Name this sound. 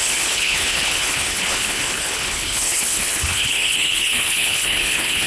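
insects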